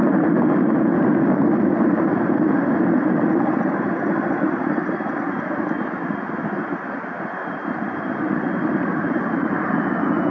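Two McDonnell Douglas CF-18 Hornets' General Electric F404 turbofans running at taxi power: a steady jet rumble with a faint high whine that slides a little lower near the end. The sound eases off through the middle and grows again toward the end.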